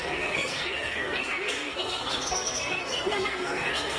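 White-rumped shamas (murai batu) in competition cages singing over one another in quick chirping and whistled phrases, with a crowd's chatter underneath.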